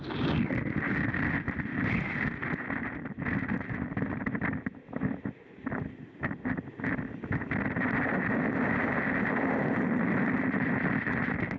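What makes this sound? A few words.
wind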